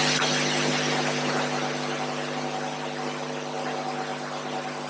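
Steady electrical hum with a fan-like hiss that slowly fades, and a single faint click about two-thirds of half a second in.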